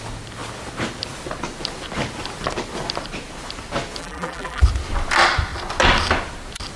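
Footsteps going up a short flight of carpeted stairs, the heaviest steps landing about two-thirds of the way in, among faint clicks and rustles of a handheld camera.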